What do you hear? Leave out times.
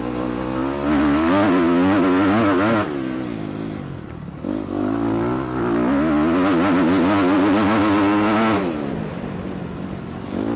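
Motocross bike engine revving hard and falling off as the rider opens and closes the throttle, its pitch sweeping up and down through the gears. Long full-throttle stretches are broken by a few short lifts off the gas, heard on board the bike.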